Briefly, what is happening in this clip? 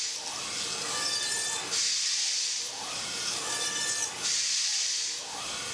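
5-axis CNC router spindle driving a thin cutter through the faces of a block, machining a ball inside a cube. The cut runs in repeated passes.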